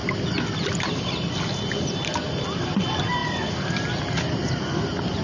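Fishing net hauled by hand into a wooden boat: a few light knocks and taps, the sharpest a little past two and a half seconds in, over quiet river ambience with faint bird calls.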